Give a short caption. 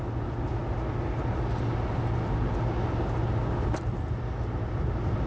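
Diesel locomotives of a freight train approaching at low speed: a steady low engine drone over a broad rumble.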